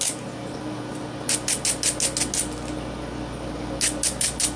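Stiff-bristled cleaning brush scrubbing a pistol's guide rod and recoil spring, working crud out from between the spring coils. Quick back-and-forth scratching strokes, several a second, come in three short runs with pauses of about a second between them.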